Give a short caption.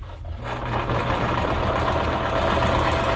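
Electric sewing machine running steadily, stitching two layers of mesh screen panel together.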